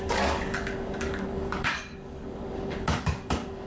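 Eggs being cracked on the rim of a stainless steel mixing bowl: one sharp knock of shell on metal about two seconds in and three quick knocks near the end, with softer shell-handling noises in the first half.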